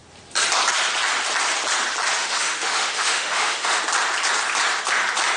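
Audience applauding, starting suddenly about half a second in and continuing steadily as many overlapping hand claps.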